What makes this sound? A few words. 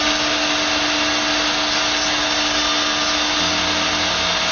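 router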